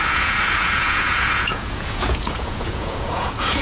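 A draw on a mechanical mod with a dripping atomizer (RDA): the hiss of air pulled through the restricted airflow lasts about a second and a half and then fades, followed by faint breaths.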